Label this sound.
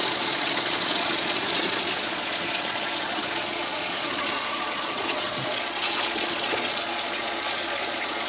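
water tap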